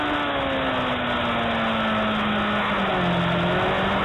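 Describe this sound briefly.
Racing superbike engine heard onboard at speed, its note falling and rising with throttle and gear changes through the corners, over a steady rush of noise.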